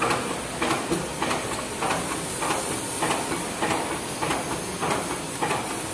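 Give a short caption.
High-speed alcohol swab and wet wipe packing machine running.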